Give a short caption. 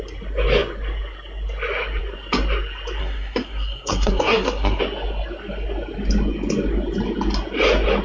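Irregular clicking and tapping of a computer keyboard and mouse as a post is typed, edited and scheduled, with a faint steady high-pitched whine in the background.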